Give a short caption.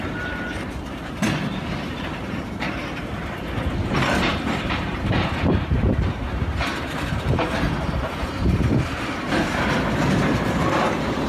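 Slow-rolling train of steel gondola cars: wheels clanking and knocking over rail joints.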